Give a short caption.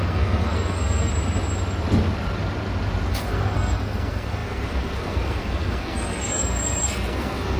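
Heavy diesel trucks running as they drive slowly across a railway level crossing close by.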